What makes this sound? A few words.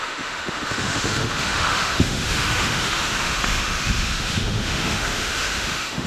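skis on snow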